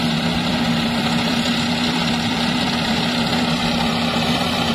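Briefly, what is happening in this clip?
Yanmar combine harvester running steadily as it harvests flattened, lodged rice.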